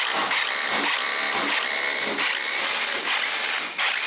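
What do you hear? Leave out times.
A CAT cordless SDS drill runs loudly and steadily as it bores up through the top of a wall chase into the ceiling space.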